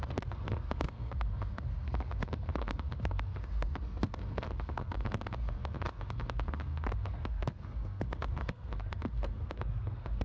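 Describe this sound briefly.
Fireworks display.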